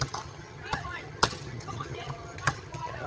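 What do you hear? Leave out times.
A volleyball being struck by players' hands and forearms.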